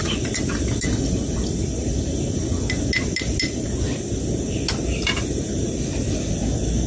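Metal teaspoon clinking against a glass coffee mug while stirring coffee: light clinks at about two a second, then a few sharper, louder ones around three seconds in, and two fainter ones a little later.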